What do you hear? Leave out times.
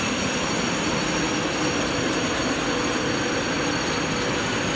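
TGV double-deck high-speed trains rolling slowly through the station: a steady loud rumble of wheels with high-pitched wheel squeal.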